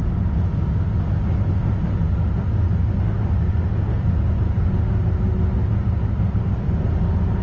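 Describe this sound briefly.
Kinki Sharyo electric light rail car of the DART Orange Line running, heard from inside as a steady, even rumble of wheels on rail and running gear, with a faint steady whine.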